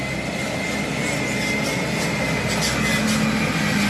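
Concrete mixer truck's diesel engine running as the truck drives over a rough rubble road and passes close by, growing a little louder as it nears. A steady high whine runs along with the engine.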